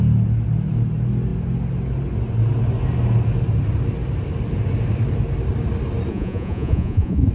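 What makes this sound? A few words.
bus engine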